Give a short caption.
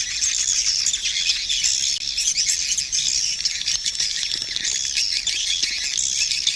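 A dense, unbroken chorus of high-pitched swiftlet twittering: many overlapping chirps running steadily, with nothing in the low range.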